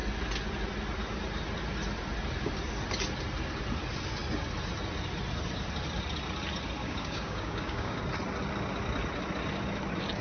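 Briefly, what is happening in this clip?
Scania coach's diesel engine idling steadily, a constant low rumble.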